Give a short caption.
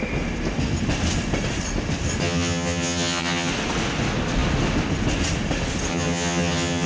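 Passenger train coaches rolling slowly past, their wheels clattering over rail joints in a steady rumble.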